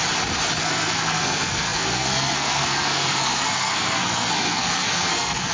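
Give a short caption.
The engine of a tracked rice-paddy tractor running steadily as the machine crawls through deep mud.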